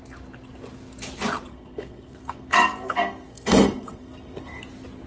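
Someone eating crunchy toast and crispy bacon: a few short crunches and mouth noises from biting and chewing, the loudest a little before the end, over a faint steady hum.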